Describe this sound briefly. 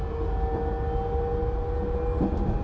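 Class 442 (Bombardier Talent 2) electric multiple unit heard from the driver's cab while under way: a steady rumble of wheels on the track, with several whines from the electric traction drive slowly rising in pitch as the train gains speed. A few short sharp clicks come through.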